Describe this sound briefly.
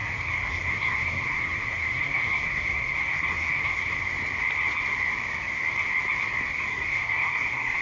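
A chorus of frogs croaking in a steady, unbroken din.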